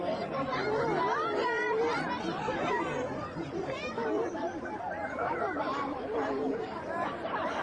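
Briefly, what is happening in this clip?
A crowd of people talking over one another in steady, overlapping chatter, with no single voice standing out.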